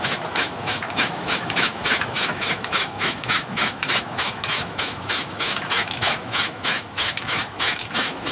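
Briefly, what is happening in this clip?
Aerosol spray-paint can being shaken and sprayed over car grille parts.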